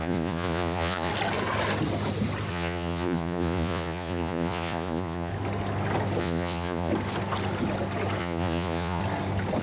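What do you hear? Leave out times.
Wind on the microphone and water moving around a small boat, with a faint steady low hum and scattered knocks and clicks.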